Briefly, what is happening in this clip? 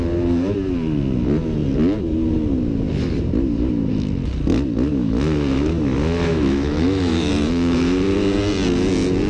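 2015 Yamaha YZ250F four-stroke single-cylinder motocross engine with a full FMF titanium exhaust, heard from the rider's helmet while racing round a track. The revs rise and fall again and again as the rider opens and rolls off the throttle and shifts through corners and straights.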